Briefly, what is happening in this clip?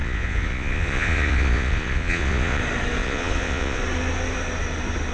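Engine and road noise of slow-moving car traffic.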